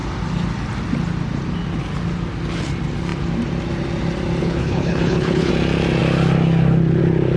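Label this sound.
motor vehicle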